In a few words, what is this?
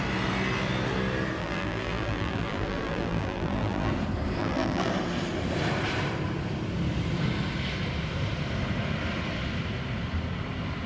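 jet airliner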